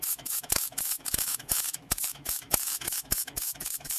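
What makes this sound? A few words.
MIG welder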